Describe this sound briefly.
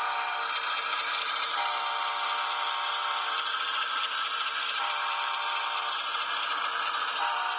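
Sound system of an Athearn Genesis HO-scale GE Evolution Series diesel model.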